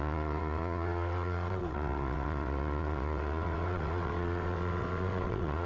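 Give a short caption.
Yamaha R15 V3's single-cylinder engine, fitted with an aftermarket Akrapovic-replica exhaust, pulling hard under full acceleration through the gears. The pitch climbs.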